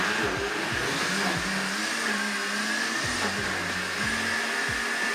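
Countertop bar blender switched on and running steadily with a high whine, blending vanilla ice cream, milk and Oreos into a thick milkshake. Its motor starts abruptly and holds an even level.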